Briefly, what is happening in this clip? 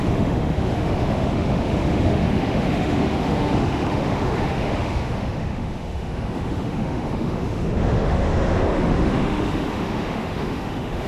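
Ocean surf breaking on a sand beach.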